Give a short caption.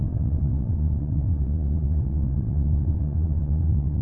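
Cabin noise of an Airbus A350-900 in its initial climb just after liftoff. Its Rolls-Royce Trent XWB engines at climb thrust and the rushing airflow make a steady low rumble.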